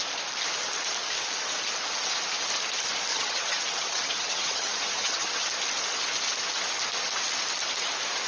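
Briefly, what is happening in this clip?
Steady rain: a dense, even hiss with a fine patter of individual drops.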